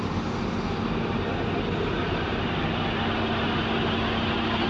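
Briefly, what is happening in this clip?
Steady hum of a coach bus running, heard inside the passenger cabin, with a few low tones that come and go.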